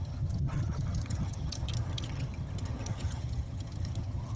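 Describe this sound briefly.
Scraping, rustling and knocking of climbing on the bark of a large tree limb.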